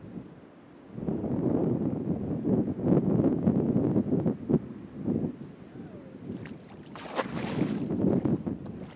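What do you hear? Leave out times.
Wind buffeting the microphone in gusts over a wash of surf for most of the first two-thirds.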